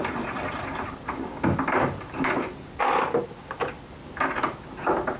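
Redding 2400 case trimming lathe being worked by hand: a run of separate metal clicks and knocks from the collet, crank and brass cases. About two and a half seconds in comes a brief ringing clink of brass.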